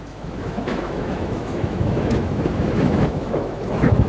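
A congregation getting to its feet: a dense rustle of clothing, shuffling and seat noise that builds up steadily.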